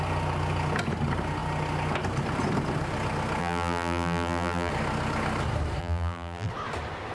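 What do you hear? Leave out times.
Tractor diesel engine running.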